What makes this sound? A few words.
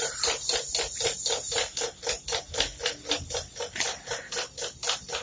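mechanism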